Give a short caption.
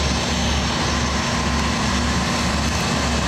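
Business jet's turbofan engines running as it taxis: a loud, steady rush with thin high whining tones over it and a rapid low pulsing underneath.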